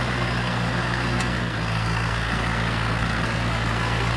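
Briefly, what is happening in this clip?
John Deere farm tractor's diesel engine running steadily under load while pulling a plough, heard close from the driver's seat.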